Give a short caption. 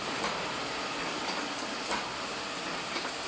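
Automatic 4 mm R-pin wire forming machine running.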